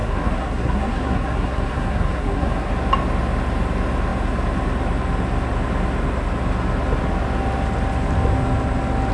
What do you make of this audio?
Soundscapes > Urban
field recording of the postboat being hoisted ashore